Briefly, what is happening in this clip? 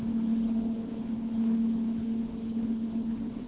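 Aerial tram haul rope running around the bullwheels in the top station, a steady hum at one pitch with fainter overtones above it, vibrating through the building.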